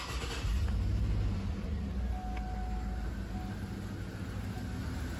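2012 Cadillac Escalade's 6.2L V8 starting: it catches about half a second in with a brief rev, then settles into a steady idle. It is running with one cylinder's coil and injector unplugged for a running compression test, and cylinder 7 is misfiring because its lifters are stuck off.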